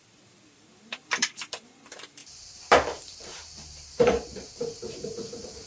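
A few light clicks, then two louder knocks about two and a half and four seconds in, with smaller knocks around them: makeup items being picked up and set down at a shelf.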